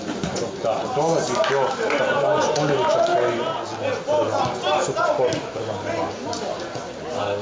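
Match sound from a football pitch: indistinct voices of players, coaches and spectators calling and chatting, with no clear words, plus a few sharp knocks.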